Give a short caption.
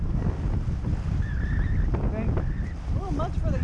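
Wind buffeting the microphone over water rushing past a racing sailboat's hull, with faint crew voices underneath.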